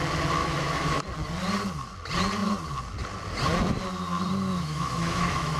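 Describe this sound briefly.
Quadcopter drone's electric motors and propellers whining, heard from the drone's own camera.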